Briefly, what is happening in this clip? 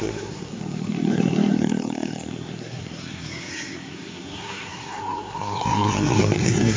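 A group of motorcycles riding past one after another, each engine swelling loud as it goes by and fading away.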